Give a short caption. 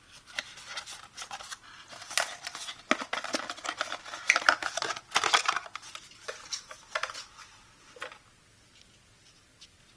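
Small paperboard carton handled close to the microphone: scattered taps, scrapes and crinkles as it is turned, its flap opened and the ointment tube slid out.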